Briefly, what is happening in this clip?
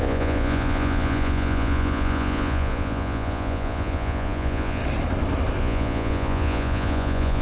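Hero XPulse motorcycle engines running steadily.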